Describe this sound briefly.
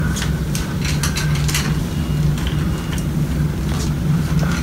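A steady low room hum with scattered light clicks and knocks at irregular times, from an aluminium walker and a wheeled IV pole being moved along in short steps.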